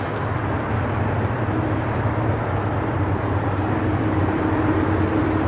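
Diesel freight locomotive approaching, its engine a steady low rumble with a hum that comes in about a second in.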